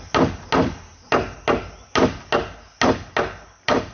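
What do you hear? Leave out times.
Hammer driving steel nails into rough wooden planks.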